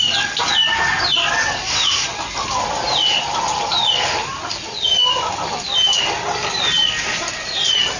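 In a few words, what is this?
rooster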